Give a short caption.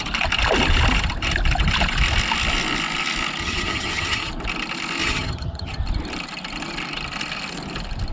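Fishing tackle being handled: scattered clicks and knocks.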